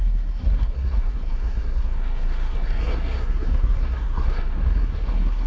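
Steady low rumble of a vehicle on the move, with road noise, and faint voices briefly in the background about halfway through.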